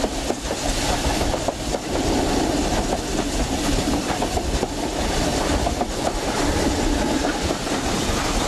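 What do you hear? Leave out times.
Train hauled by BR Standard Class 7 steam locomotive 70013 running along the line, heard from the coach just behind the engine: a steady rumble with wheels clacking over rail joints.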